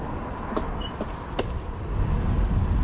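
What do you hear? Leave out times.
City road traffic heard from a moving bicycle, a steady noise of passing cars.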